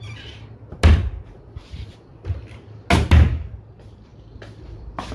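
Wooden cupboard doors knocking shut: one sharp knock about a second in, two quick knocks in the middle, and a lighter one near the end, with rustling in between.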